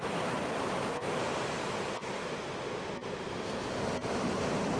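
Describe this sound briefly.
Ocean surf washing onto a sandy beach.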